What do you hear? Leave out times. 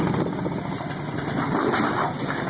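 Toyota pickup's engine running at low revs as the truck crawls slowly up a rock crevice.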